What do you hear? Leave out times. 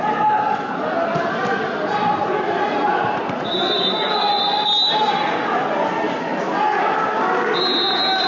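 Voices and crowd chatter echoing in a large gymnasium, with scattered thumps.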